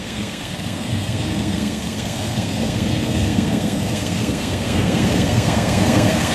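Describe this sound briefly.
Mercedes-Benz SK 3544 dump trucks' diesel engines running as they drive over a dirt haul road.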